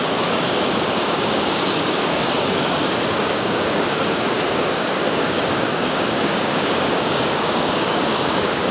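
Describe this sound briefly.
Steady rush of river water running over a rocky riffle.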